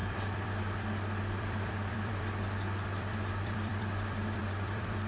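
Steady low electrical hum, even and unchanging, with a weaker higher tone above it and a couple of faint ticks.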